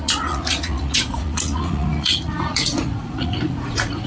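Crisp fried puri shells crackling as fingers poke holes in them and press in the chickpea filling: a run of small irregular clicks, with one sharper snap about two seconds in.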